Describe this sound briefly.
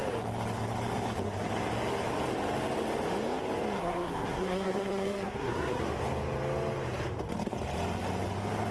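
Dodge Ram pickup's V8 running through open exhaust stacks, revving up and down again and again as the truck is driven, heard from inside the cab.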